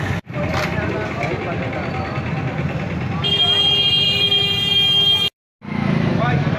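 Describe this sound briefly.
Busy street noise with voices and passing motorcycles.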